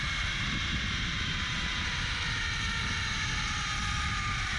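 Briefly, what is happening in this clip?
Wind rushing over the microphone during a fast zipline ride, with the trolley's pulleys whining along the steel cable, the whine slowly dropping in pitch.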